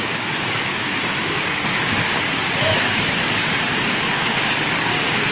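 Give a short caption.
Waterfall's steady rush of heavy falling water, growing gradually louder.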